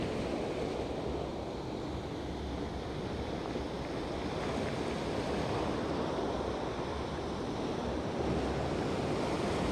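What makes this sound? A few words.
ocean waves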